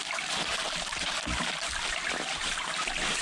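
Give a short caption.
Steady rushing hiss of a small forest stream.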